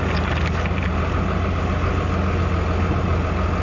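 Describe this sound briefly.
Diesel tractor engine running steadily as the front-end loader works.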